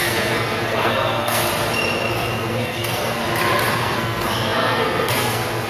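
Badminton rally: sharp racket-on-shuttlecock hits every second or two and short high squeaks of court shoes on the floor, ringing in a large hall, with voices in the background over a steady low hum.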